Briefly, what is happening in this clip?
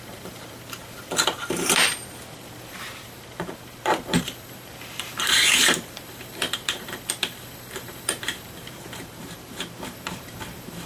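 Small brass plumbing fittings being handled on a copper pipe while a radiator valve is fitted: irregular metallic clicks, clinks and taps.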